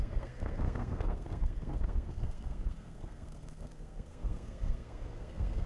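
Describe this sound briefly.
Wind rumbling on the microphone of a camera riding on a moving motorcycle, with the engine running underneath.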